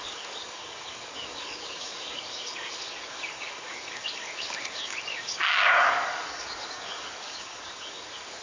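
A roe deer doe gives one loud, hoarse bark about five and a half seconds in, with a short fading tail. This is the roe deer's alarm call. Faint bird chirping continues around it.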